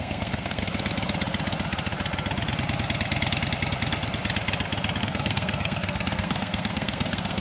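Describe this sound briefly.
2006 Harley-Davidson Softail Deuce's air-cooled V-twin engine running steadily at low speed, little above idle, as the bike is ridden slowly through tight cone weaves.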